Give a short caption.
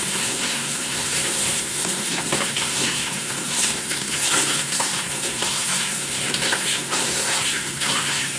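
Dishes knocking and clattering as bowls are handled in a stainless steel kitchen sink, with water splashing.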